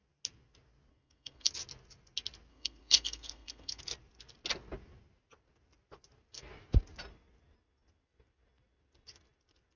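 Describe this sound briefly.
Crinkling and rustling of a plastic wrapper as an M-seal epoxy putty stick is unwrapped and handled.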